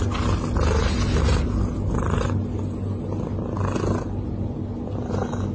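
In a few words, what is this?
cat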